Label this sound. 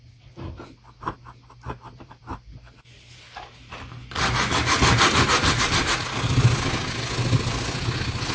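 sandpaper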